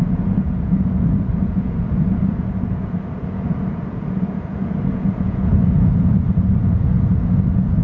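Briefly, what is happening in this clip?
Loud low rumble of wind buffeting an outdoor microphone, swelling and easing in gusts.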